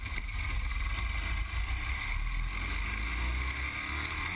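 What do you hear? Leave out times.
Motor vehicle engine running on the move, its pitch rising and falling as the speed changes, over a steady loud rush of wind and road noise.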